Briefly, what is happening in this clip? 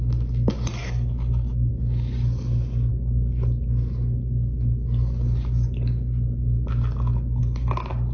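Close-up crunching and chewing of toasted cornstarch chunks and powder.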